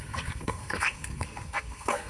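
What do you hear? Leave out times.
Tennis balls struck by racquets in a baseline rally on a clay court.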